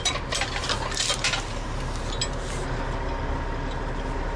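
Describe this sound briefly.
Tow truck's diesel engine running steadily, with chain and cable hardware clinking and clanking as chains and the winch cable are handled.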